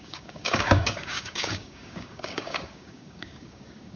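Soft rustles and taps from hands handling a leather traveler's notebook cover and its paper inserts as it is closed and turned over: a cluster of handling noises about a second in, a shorter one past the middle, and a faint tick near the end.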